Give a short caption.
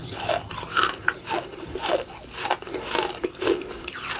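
Close-miked crunching and chewing of baked clay: a piece of a terracotta pot is bitten and ground between the teeth.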